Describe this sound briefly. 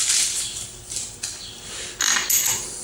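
Light metallic clinks and rustling handling noise as a new rotor bolt is fitted by hand into the crankshaft end of a Kawasaki KLR650's alternator rotor.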